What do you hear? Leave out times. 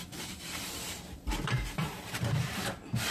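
Kitchen moulds and bottles clattering inside a plastic storage box as it is handled and slid into a cabinet shelf: a series of knocks, with a scraping rub between them.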